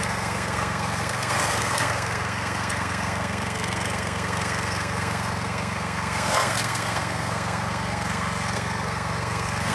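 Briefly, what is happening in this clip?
Vezdekos TS 1000 walk-behind brush mower's small engine running steadily under load as it chops through dry weeds and brush.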